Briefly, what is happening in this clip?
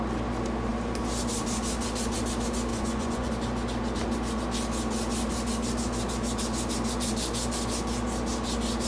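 Sandpaper worked back and forth by hand along a knife handle clamped in a vise, in fast, even strokes.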